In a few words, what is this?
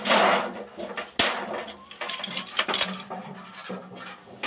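power tool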